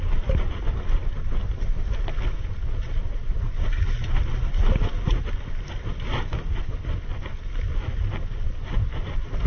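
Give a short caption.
Mountain bike ridden over a dirt singletrack: wind buffeting the camera microphone over a steady low rumble of tyres on the trail, with frequent quick rattles and knocks as the bike goes over bumps.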